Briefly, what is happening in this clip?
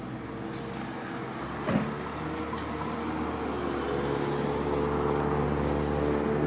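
Road traffic noise.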